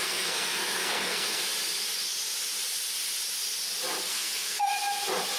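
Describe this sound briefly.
Romanian steam tank locomotive 131.060 starting away with a train.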